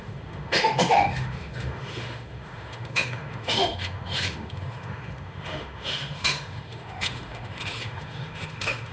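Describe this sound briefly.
Cooking oil heating in an aluminium wok, with faint scattered ticks and crackles over a low steady hum as it starts to bubble.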